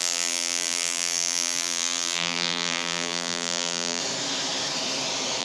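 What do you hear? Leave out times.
Upright vacuum cleaner running steadily, with a faint whine over its even noise.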